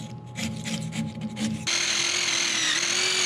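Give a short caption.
Metal parts of a steam boiler's low-water cutoff float assembly scrape and knock as they are worked free by hand.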